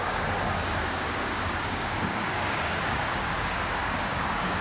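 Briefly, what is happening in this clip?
Steady rush of a creek running high, an even wash of flowing water.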